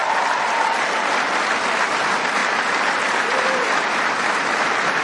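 Large conference audience applauding steadily, with a few faint voices in the crowd.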